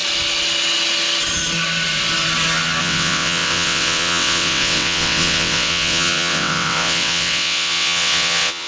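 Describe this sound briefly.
Angle grinder with a cut-off disc running steadily as it cuts away part of a plastic car rear bumper around the exhaust opening. The motor's whine holds over the grinding noise.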